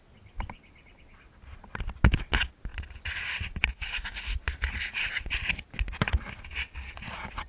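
A hand scraping and rubbing against a head-mounted action camera as it is handled, with scratchy rubbing and sharp knocks on the microphone starting about one and a half seconds in and lasting until near the end.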